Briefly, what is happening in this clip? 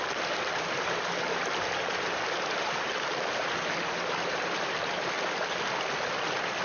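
Steady rush of a woodland stream.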